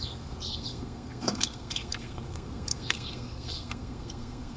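Small birds chirping faintly in the background over steady outdoor noise. A few sharp clicks come between about a second and a half and three seconds in, as plastic 1/4-inch drip tubing and a stake emitter are handled.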